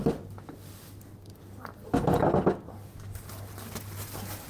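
Plastic shopping bag rustling and crinkling as groceries are put into it, in two short bursts: a brief one at the very start and a longer one about two seconds in.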